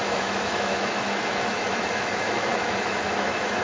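Trenitalia E 464 electric locomotive standing at the platform, its on-board equipment running with a steady whir and a constant low hum.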